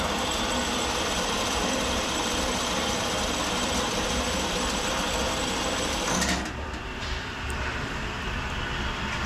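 The Gardner double-disc grinder's powered upper-head feed is running, its motor and gearing driving the head while the up/down handwheel spins. It cuts off about six and a half seconds in, leaving a quieter steady machine hum.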